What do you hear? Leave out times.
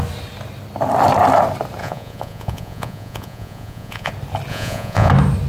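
Handling noise from a popsicle-stick craft and hot glue gun.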